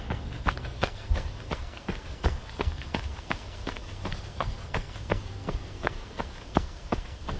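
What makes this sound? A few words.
footsteps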